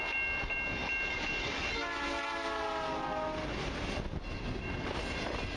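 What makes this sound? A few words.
train horn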